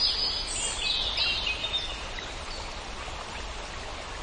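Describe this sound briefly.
Birds chirping in scattered clusters of short high calls over a steady background hiss.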